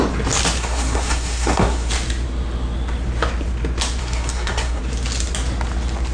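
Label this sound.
foil wrapper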